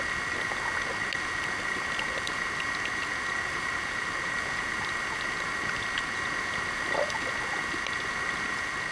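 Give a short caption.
Underwater ambience as picked up by a submerged camera: a steady hiss with scattered faint clicks and pops, and a few sharper clicks.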